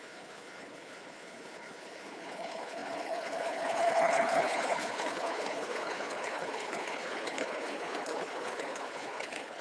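LGB G-scale model trains running on brass track: a steady rolling hum with light clicking of wheels over the rail joints. It swells to its loudest, with a whine, as a train passes close about halfway through, then slowly eases off.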